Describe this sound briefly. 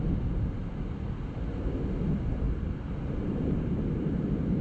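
Steady low rumbling noise of wind buffeting the microphone over water rushing through a dam spillway.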